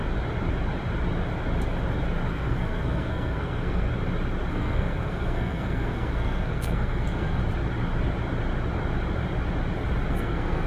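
Steady low rumbling background noise with no change in level, and a few faint ticks.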